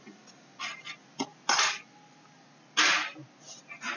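Two sneezes, a little over a second apart.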